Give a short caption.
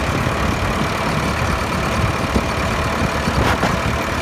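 Mahindra Arjun tractor's diesel engine running steadily as it drives along at road speed.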